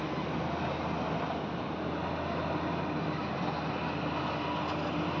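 Diesel engines of heavy-haul trucks running steadily under load as they pull a giant multi-axle trailer over dirt and gravel: a continuous low drone with a faint steady hum.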